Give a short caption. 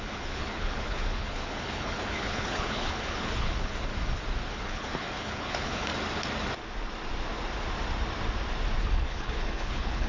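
Outdoor field sound of emergency vehicles at the scene.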